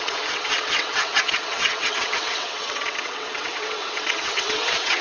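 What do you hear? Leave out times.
Small foam roller rolled along epoxy-wet fiberglass tape in a plywood hull corner, a soft sticky rubbing.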